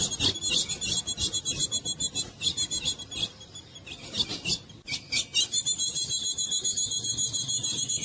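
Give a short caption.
Female ultramarine grosbeak (azulão) giving a rapid, raspy, high-pitched chatter of quickly repeated notes.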